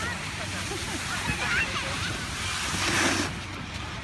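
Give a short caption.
Snowboard sliding and scraping over packed snow, with wind on the microphone: a steady hiss broken by several louder rushing scrapes.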